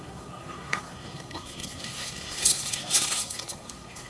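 Soaked raw rice being tipped into a stainless steel mixer-grinder jar: a few light clinks, then a short rush of wet grains sliding onto the steel about two and a half to three and a half seconds in.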